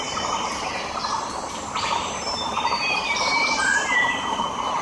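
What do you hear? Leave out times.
Forest ambience.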